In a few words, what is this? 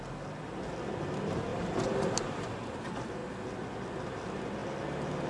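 car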